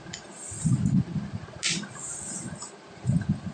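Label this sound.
snap buttons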